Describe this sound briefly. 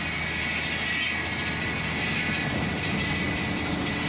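Bush-cutting machine running steadily while cutting sicklebush.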